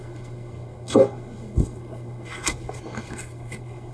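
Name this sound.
card box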